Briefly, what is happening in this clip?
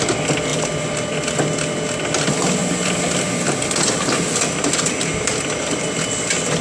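Samsung CLX-3175FNK colour laser printer running a print job: a steady mechanical whir with many irregular clicks and clacks as the pages feed through.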